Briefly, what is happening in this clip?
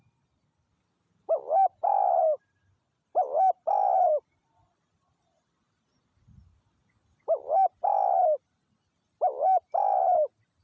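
Spotted dove cooing.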